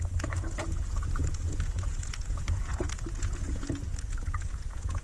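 Underwater sound through a camera housing: a steady low rumble with many scattered sharp clicks and crackles.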